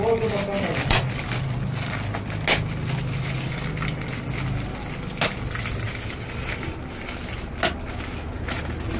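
Shiny gift wrapping being handled and pulled open by hand, crinkling softly, with four sharp crackles spaced a couple of seconds apart.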